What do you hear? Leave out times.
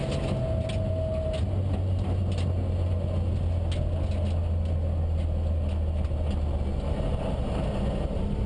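Rally car engine and gravel noise heard from inside the cabin. The engine changes pitch and drops to lower revs while stones click against the car.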